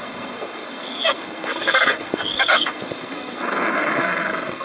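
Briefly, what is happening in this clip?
Gentoo penguins calling.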